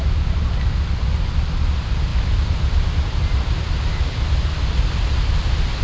Kiel Canal Exit, Kiel, Deutschland - Kiel Canal Exit
Exit of the Kiel Canal in Kiel, a passing ship, wind, rustling leaves, small splashing waves, constant low frequency rumble from ship engines, a ship horn (@4:40), gulls, geese and some oystercatcher (@13:10) Binaural recording, Zoom F4 recorder, Soundman OKM II Klassik microphone with wind protection
Kiel, Germany, 24 May